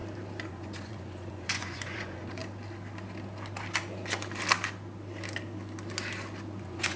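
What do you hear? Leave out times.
Irregular soft rustles, taps and crinkles of hands pressing and spreading tart dough into a tart tin lined with baking paper, a few louder knocks among them, over a steady low hum.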